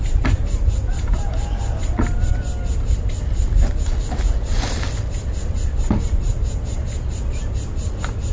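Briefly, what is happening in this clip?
Manual post-hole digger being driven into soft soil.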